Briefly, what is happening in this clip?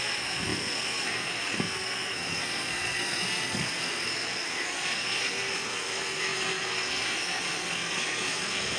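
Align T-Rex 250 electric RC helicopter in flight: a steady high whine from its motor and rotors.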